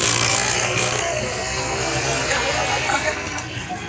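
Crowd noise at a street demonstration with a motor vehicle engine running close by, its drone strongest in the first second or so.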